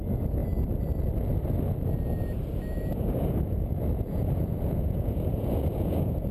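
Airflow buffeting the microphone in flight under a paraglider, a steady low rush, with faint short high beeps from a variometer signalling a climb.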